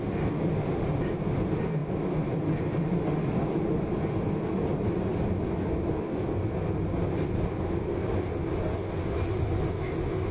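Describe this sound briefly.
Tanimachi Line subway car 22659, with Hitachi GTO-VVVF traction control, running through the tunnel.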